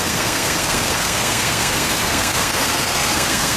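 Heavy rain falling steadily on the ground and roofs in a downpour.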